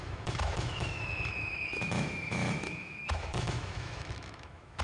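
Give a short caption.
Fireworks display: rapid bangs and crackles.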